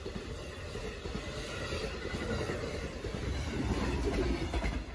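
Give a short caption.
Amtrak passenger train passing at speed.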